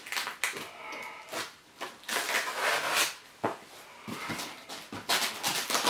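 Box cutter slicing through packing tape and cardboard on a shipping box, with cardboard scraping and rustling in a series of short strokes.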